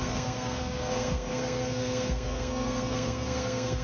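Motorboat engine running steadily at one pitch while towing at speed, over the rush of wind and water, with irregular low thumps.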